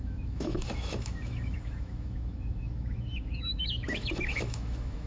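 Light clicks and taps in two short clusters, about a second in and again about four seconds in, as miniature clay-brick wall panels are set down on sand and against one another, over a steady low hum.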